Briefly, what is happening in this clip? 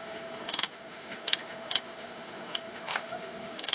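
Woodworking tool noise.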